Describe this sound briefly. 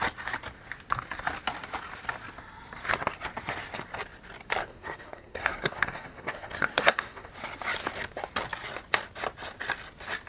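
Brown kraft paper bag crinkling and rustling as it is handled and its edges trimmed, a dense, irregular run of crackles throughout.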